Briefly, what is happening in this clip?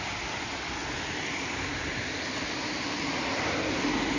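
A steady rushing noise that grows slowly louder.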